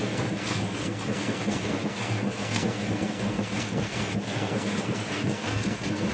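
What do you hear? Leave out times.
Loud, steady din of a packed festival crowd around a procession, with a continuous low hum underneath.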